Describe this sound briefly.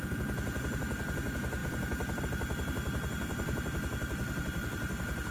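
CH-47 Chinook tandem-rotor helicopter in flight: loud, steady rotor beat of rapid, even pulses, with a high steady turbine and gearbox whine over it.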